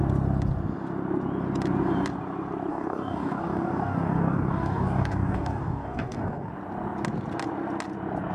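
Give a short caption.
Helicopter flying close overhead, its rotor beating loudly with a deep, throbbing low end.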